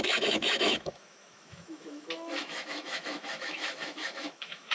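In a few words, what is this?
scraping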